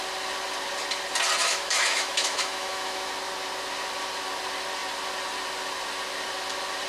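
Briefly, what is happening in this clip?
Slide projector running with a steady fan-and-motor hum.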